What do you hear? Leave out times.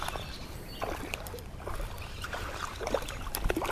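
Hooked smallmouth bass splashing at the water surface as it is fought in: a string of short, irregular splashes with scattered clicks.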